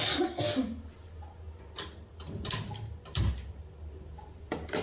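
Kitchen handling sounds as a pan of water with corn is set on the stove to boil: about five sharp knocks and clatters of a metal pan and utensils. The loudest come right at the start, and a heavier dull thump falls a little past the middle.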